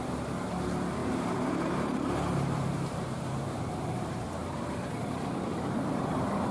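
Motor vehicles passing by with a steady engine hum, swelling briefly about one and a half seconds in and again near the end.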